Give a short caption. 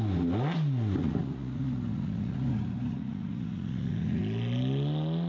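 Ferrari sports cars accelerating hard one after another, each engine note climbing in pitch through the gears and dropping back briefly at each upshift.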